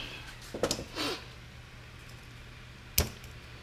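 Sharp metal clicks as a stiff steel wrist-pin C-clip is forced into its groove in a piston with a screwdriver: one at the start, one about two and a half seconds in and another near the end, with a short stretch of scraping and handling noise about half a second in.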